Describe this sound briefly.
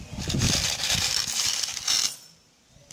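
Broken bangle pieces rattling inside a plastic tub as it is shaken.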